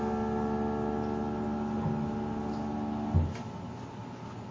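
Grand piano's final chord ringing and slowly fading, then damped off abruptly about three seconds in with a low thump, leaving only faint room noise.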